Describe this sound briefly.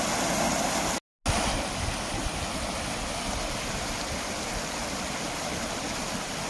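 Muddy floodwater from heavy rain running in shallow channels over gravel and around rocks in a swollen wadi.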